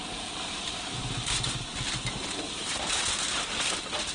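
Aluminium foil crinkling and rustling in a few sharp crackles as grilled steaks are laid on it and the foil is handled, with a cluster of crackles in the second half.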